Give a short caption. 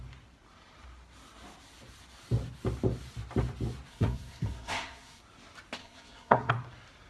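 A pad being rubbed over a waxed pine tabletop, giving a faint scraping rub broken by scattered knocks of the hand and pad on the wood.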